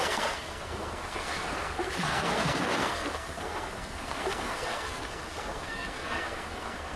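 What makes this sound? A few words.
ambient noise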